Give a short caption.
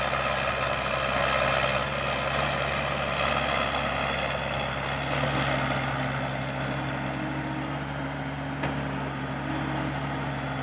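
Komatsu hydraulic excavator's diesel engine running under load while digging and loading, its higher-pitched note rising and falling as the machine works through its cycles.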